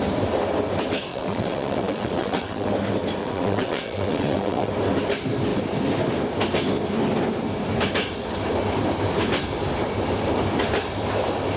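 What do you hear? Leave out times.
Passenger train running at speed on jointed track: the wheels click over the rail joints again and again over a continuous rolling rumble, with a steady low drone underneath.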